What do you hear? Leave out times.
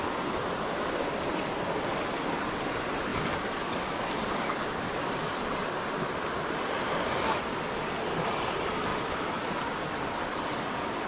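Steady rush of a shallow river flowing over rocks.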